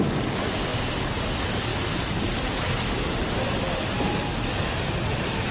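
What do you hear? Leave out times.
Water-curtain fountain.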